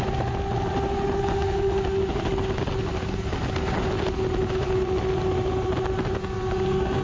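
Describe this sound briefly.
1999 Yamaha YZF-R6's inline-four engine at high revs on track.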